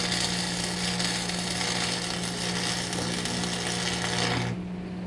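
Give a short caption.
Arc from a Lincoln 225 stick welder.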